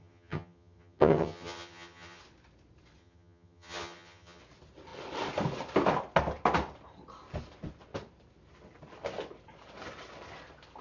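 A cardboard box being opened and unpacked by hand: a sharp thump about a second in, then rustling and crinkling of clear plastic packaging in several bursts.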